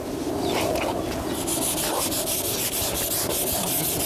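Red 3M Scotch-Brite scrub pad rubbing back and forth on a dirt bike's metal engine cases: a faint scratchy scrubbing with a few slightly louder strokes.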